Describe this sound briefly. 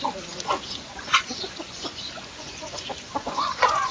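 Chickens clucking softly: short, scattered calls.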